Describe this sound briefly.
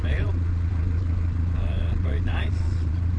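A narrowboat's diesel engine runs steadily under way, an even, deep drone with no change in revs. A man's voice comes in snatches over it.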